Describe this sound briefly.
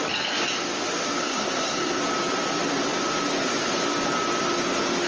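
Commercial conveyor dishwasher running.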